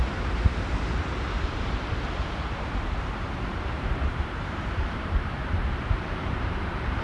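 Steady city ambience: an even hum of traffic heard from above the city, with a low, uneven rumble of wind on the microphone.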